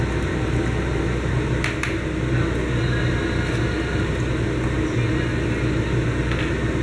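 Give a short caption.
Pot of fish curry in coconut milk simmering on a stove: a steady low hum and hiss.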